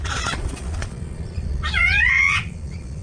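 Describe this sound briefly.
Black-naped orioles fighting.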